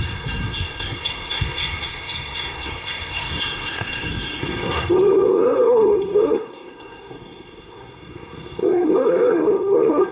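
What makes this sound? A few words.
steam locomotive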